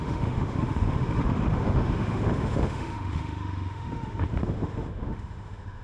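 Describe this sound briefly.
Royal Enfield motorcycle engine running on the move.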